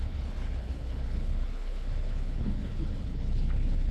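Tour boat's engine running with a steady low rumble as the boat backs slowly out of a cove.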